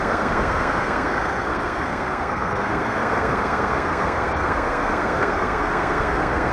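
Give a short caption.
Steady rush of river water running over shallow rapids.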